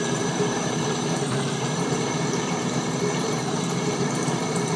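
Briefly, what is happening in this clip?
Drill press running with its bit fed down into a steel shift lever shaft, drilling the hole for a grease fitting. A steady machine sound, with a few high tones that come and go during the cut.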